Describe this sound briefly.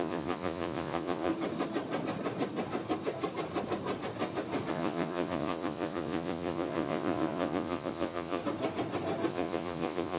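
Steam locomotive running along the line, heard close behind the engine: steady rail clatter from the wheels mixed with the engine's exhaust.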